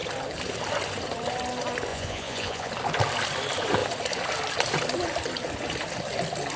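Pool water splashing and lapping as a child in a life jacket paddles and kicks through it: small, irregular splashes over a steady watery wash.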